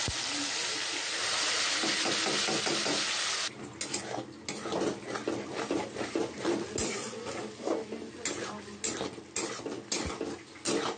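Wet spice paste hitting hot oil in a kadai, sizzling loudly for about four seconds, then dying down. After that a spatula scrapes and clicks against the pan as the paste is stirred and spread, with softer frying underneath.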